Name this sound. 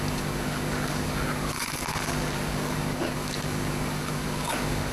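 eating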